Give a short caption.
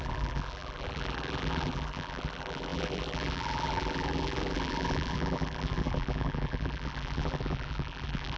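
Hero XPulse 200 motorcycle ridden over a rough dirt trail, its single-cylinder engine running under changing throttle.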